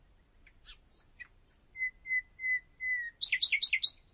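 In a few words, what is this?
bird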